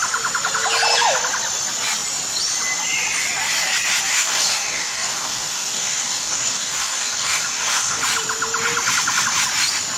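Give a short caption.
Nature ambience of a steady high-pitched insect drone.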